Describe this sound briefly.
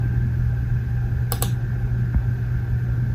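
A few faint double clicks at uneven intervals over a steady low hum.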